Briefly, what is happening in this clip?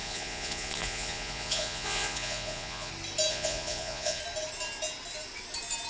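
Livestock bells clinking irregularly, a small ringing tone repeating on and off.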